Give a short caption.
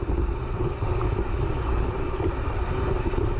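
Mountain bike riding down a dirt trail: wind buffeting the microphone over the steady rolling noise of the knobby rear tyre on dirt, with a few sharp knocks as the bike jolts over bumps.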